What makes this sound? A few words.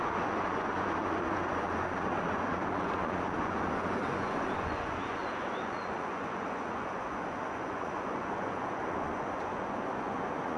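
ambient noise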